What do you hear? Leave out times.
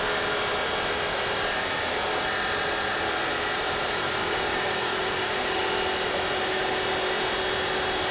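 Osaka 2300 W abrasive cut-off saw with its disc grinding steadily through thick steel (4–5 mm), a loud, even whine under load with no let-up.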